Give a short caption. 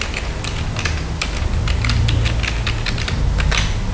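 Computer keyboard typing a password.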